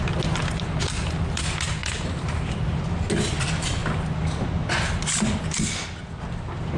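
Handling noise from a 9mm AR-15 carbine just after a magazine change: about eight sharp, uneven clicks and clunks as the charging handle is worked and the rifle is set down on its bipod, over a steady low hum.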